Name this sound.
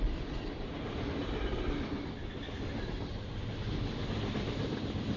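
freight train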